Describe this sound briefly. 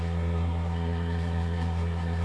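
Theatre's opening buzzer.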